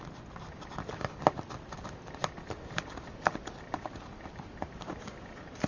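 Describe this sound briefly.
Fingernail scratching the coating off a scratch-and-win trading card: faint, irregular little scrapes and clicks.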